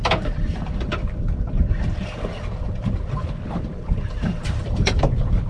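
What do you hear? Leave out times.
Wind buffeting the microphone over water moving against a boat's hull, with several sharp knocks and a faint steady hum.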